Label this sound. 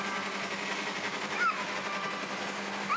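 arcade machines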